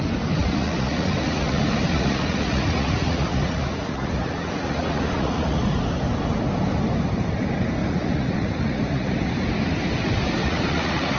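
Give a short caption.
Rough sea surf breaking and washing up a shingle beach.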